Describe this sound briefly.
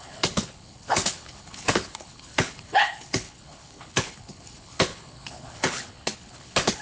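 A blade chopping repeatedly into the fibrous crown of a coconut palm, hacking it open.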